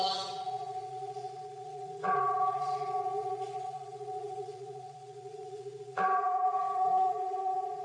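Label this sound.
bowl bell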